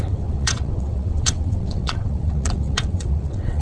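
A few soft, scattered clicks and crackles of moist potting soil as a clump of tomato seedlings' roots is pulled apart by hand, crumbs dropping onto an aluminium foil pan, over a low steady rumble.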